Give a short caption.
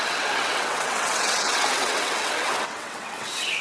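Street traffic.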